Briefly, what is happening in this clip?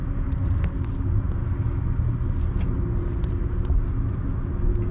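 An engine running at a steady speed: an even low drone, with faint scattered clicks and rattles over it.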